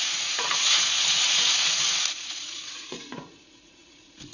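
Cauliflower florets sizzling in hot oil in a stainless steel pan while a wooden spatula stirs them, with a few light scrapes. A little past halfway the sizzle stops suddenly, leaving near silence with a few soft clicks as a glass lid goes on the pan.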